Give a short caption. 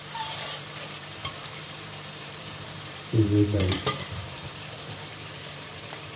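Masala sauce with boiled black chickpeas sizzling steadily in an aluminium pan. A spoon gives a few sharp clinks and scrapes as more chickpeas are spooned in from the pot and stirred.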